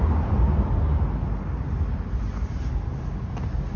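Low, steady background rumble with no distinct event in it.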